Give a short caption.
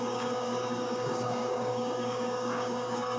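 A steady motor hum holding one unchanging pitch.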